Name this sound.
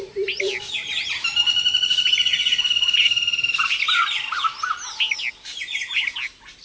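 birds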